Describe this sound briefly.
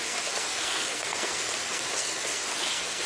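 Steady rain falling, with a few faint drips and taps.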